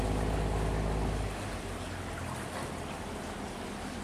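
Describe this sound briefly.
Sand-laden barge's engine running hard as it pushes against a strong current, with rushing water throughout.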